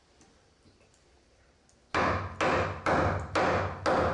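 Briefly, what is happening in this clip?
A wooden baton striking the spine of a Fox Trakker kukri-style knife, driving the blade down through a log on a chopping block.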